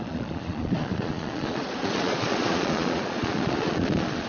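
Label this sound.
ocean waves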